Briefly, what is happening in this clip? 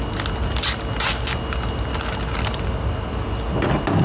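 Plastic bag of bundled spare wires crinkling as it is handled.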